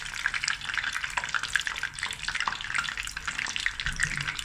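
Samoosas deep-frying in hot oil in a stainless steel pot: a steady crackling sizzle made of many small pops.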